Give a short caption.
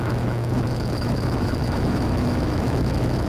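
BMW R1150GS Adventure's air-cooled boxer twin running at a steady cruise on gravel, over a wash of tyre and wind noise.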